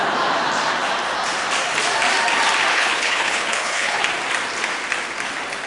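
Audience applauding: a dense patter of many hands clapping that starts abruptly and gradually tapers off near the end.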